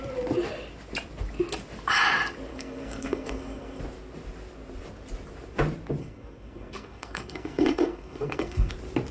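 A person moving about a small room: scattered light knocks and taps, with a short rustle about two seconds in.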